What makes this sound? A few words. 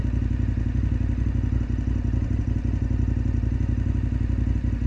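motorcycle engine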